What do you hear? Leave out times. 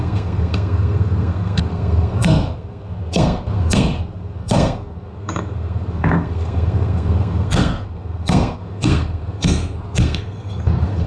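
Hammer blows on hot wrought iron held on a steel anvil, each blow ringing briefly.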